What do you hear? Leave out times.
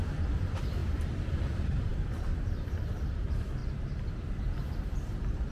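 Street ambience: a steady low traffic rumble with a faint wash of city noise above it.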